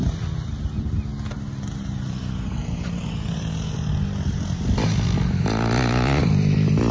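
Motorcycle engine running with a steady low note, growing markedly louder about four and a half to five and a half seconds in.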